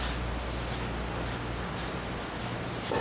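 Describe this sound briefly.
Soft rubbing of hands rolling and shaping bread dough on a floured counter, over a low steady hum.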